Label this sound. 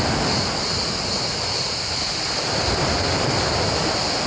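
sea waves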